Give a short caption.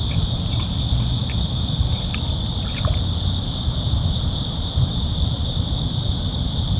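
Night chorus of crickets trilling in a steady, unbroken high drone over a low rumbling hiss.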